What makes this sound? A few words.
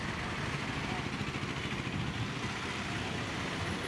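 traffic noise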